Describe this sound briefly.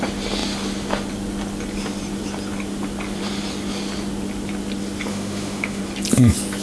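A person quietly chewing a mouthful of orange pistachio friand, a small almond-style cake topped with pistachios, with faint small crunches over a steady low hum.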